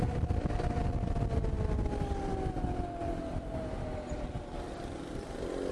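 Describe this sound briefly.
Motorbike riding sound from a Yamaha X-Ride automatic scooter in city traffic: the engine running under wind noise, its note slowly falling as the bike slows and the wind noise easing.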